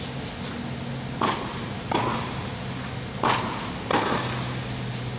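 Tennis rally: about five sharp knocks of racket strikes on the ball and ball bounces, echoing in a large indoor tennis hall. A steady low hum runs underneath.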